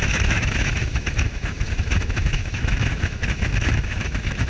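Speedboat running at speed over open sea: a loud, uneven rumble of wind and engine on the microphone, with the hiss of spray and water rushing past the hull.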